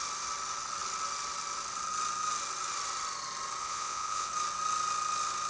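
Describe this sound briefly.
Bench motor spinning a fine wire carding wheel, steadily brushing a steel rifle barrel and receiver with a whine and a wiry hiss.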